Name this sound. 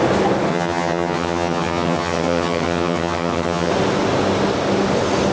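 factory machinery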